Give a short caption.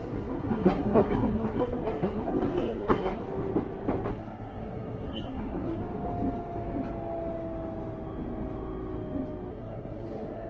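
Toyo GTO-VVVF inverter and traction motors of a JR East E127-0 series electric train heard inside the car as the train brakes. A whine of several tones falls slowly in pitch as the train slows, over wheel rumble, with clicks at the rail joints and two louder spells of rumbling.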